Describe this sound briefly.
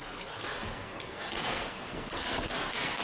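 Boxing sparring: irregular thuds of gloved punches landing, mixed with short high squeaks of boxing shoes on the ring canvas.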